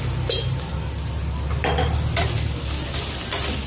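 Chopped onions, green chillies and ginger-garlic paste sizzling in oil in a kadhai while a spatula stirs in the turmeric, scraping and knocking against the pan about half a dozen times.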